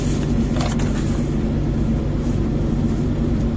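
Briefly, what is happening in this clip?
A steady low mechanical hum, even throughout, with a few faint ticks.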